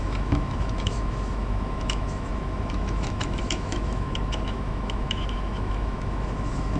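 Small plastic clicks and taps from the parts of a Transformers Turbo Tracks action figure being handled and pressed together, scattered irregularly, the sharpest a little before halfway. A faint steady tone runs underneath.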